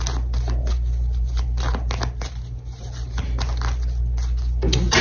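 Tarot cards being handled: a run of quick papery clicks and rustles that thins out midway, then picks up again into one sharp snap near the end.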